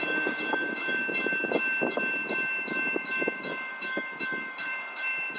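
Railroad crossing warning bell ringing with rapid, evenly spaced dings over a steady high ring, with irregular knocks and a rumble beneath.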